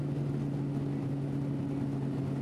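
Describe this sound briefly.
Quest Kodiak's single Pratt & Whitney PT6A turboprop and propeller droning steadily in the climb after takeoff, heard from inside the cabin: a constant low hum over a broad rush of engine and air noise.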